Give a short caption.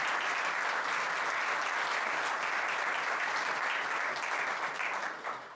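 A large seated audience applauding steadily.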